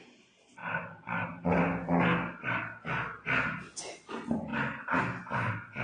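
Dog growling in play while tugging on a toy, in short repeated growls about two a second, starting about a second in.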